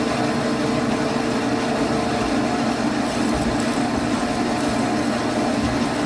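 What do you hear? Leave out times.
Metal lathe running steadily, its cutting tool turning an aluminum workpiece and peeling off stringy chips, with a steady drive hum.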